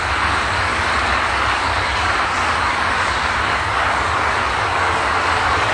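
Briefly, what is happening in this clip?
Twin-engine widebody jet airliner's engines spooling up to takeoff power as it starts its takeoff roll.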